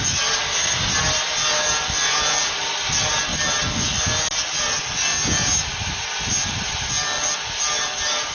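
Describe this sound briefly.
Angle grinder with a blue abrasive disc grinding and sanding a metal surface: a steady high-pitched whine mixed with rough scraping, its loudness wavering as the disc is pressed and moved over the metal.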